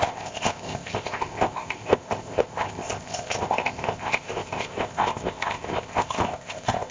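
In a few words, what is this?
chewing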